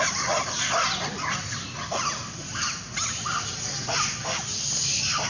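Macaques calling: a scatter of short squeaks and chirps, many sliding quickly up or down in pitch.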